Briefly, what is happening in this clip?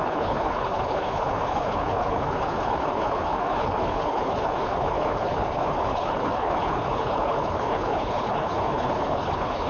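Workshop dust collector running steadily, a constant rush of air and motor noise.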